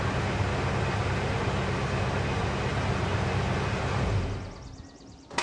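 Ford 5.0-litre (302) V8 idling steadily through the exhaust, then switched off about four seconds in and dying away. About a second later come two sharp clunks close together.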